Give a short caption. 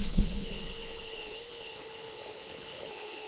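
Greenworks 16-inch 40V brushless cordless chainsaw cutting wood: a steady high electric motor whine with chain rasp, the pitch sagging a little under load.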